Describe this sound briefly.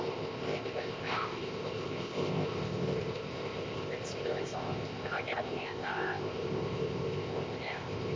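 Steady low drone of a transit bus running, heard from inside the cabin, with voices talking over it.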